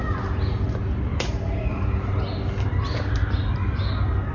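A few faint, short curved calls over a steady low background rumble, with a single sharp click about one and a half seconds in.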